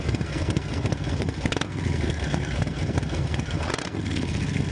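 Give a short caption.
Harley-Davidson Low Rider S with a stage 3 Milwaukee-Eight 122 V-twin, S&S 475 cam and Two Brothers Racing (TBR) exhaust, idling with a raspy pulsing exhaust note.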